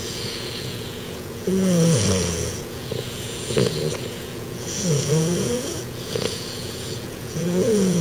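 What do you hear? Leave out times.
12-week-old American Bulldog puppy snoring in his sleep.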